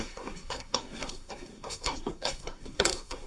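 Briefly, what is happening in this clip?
Irregular small clicks, taps and knocks as a screw is driven by hand into a bathroom exhaust fan's sheet-metal housing.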